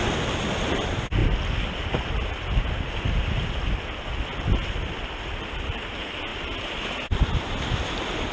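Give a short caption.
Whitewater rapids rushing steadily around a kayak, with low rumbling buffets from wind and spray on the action camera's microphone.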